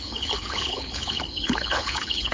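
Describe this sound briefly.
Night insects chirping in a fast, steady, high-pitched pulse, with scattered light knocks and watery rustles as a mesh fish trap is handled in shallow water.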